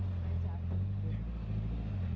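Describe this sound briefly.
Nissan 240SX engine running at low speed, its revs rising and falling in repeated throttle blips as the car creeps up ramps into an enclosed trailer.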